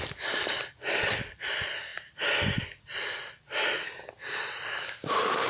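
A man's heavy, fast breathing close to the microphone, about nine hard breaths in and out: he is out of breath from running uphill. A low thump comes about halfway through.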